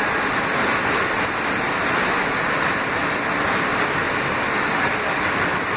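Steady, even running noise of a Kawasaki R160B subway car, heard inside the car: wheels on the rails and motors blending into one unbroken rush between stations.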